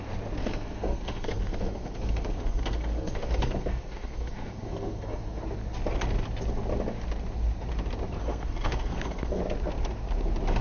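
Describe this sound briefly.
Off-road vehicle engine droning low and steady while crawling over rough ground, with scattered knocks and rattles as the vehicle bounces.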